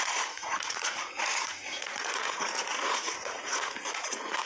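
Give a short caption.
Crunching and chewing of a frozen matcha ice slab coated in milk powder, bitten off in big bites.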